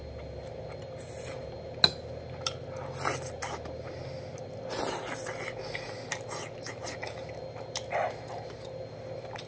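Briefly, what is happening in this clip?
Eating: chewing and spoonfuls taken from an earthenware stew pot.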